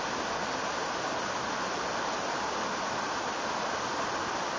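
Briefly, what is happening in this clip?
Small river waterfall: water rushing steadily over a rock ledge and splashing into a pool.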